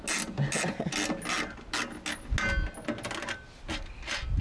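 Ratchet wrench clicking through a run of strokes, about two to three a second, as a bolt is turned on an aluminium diffuser bracket, with one louder ringing metal click about two and a half seconds in.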